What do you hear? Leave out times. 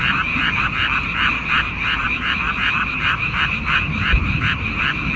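Frog chorus: many frogs calling at once in a dense, rapid, steady trill.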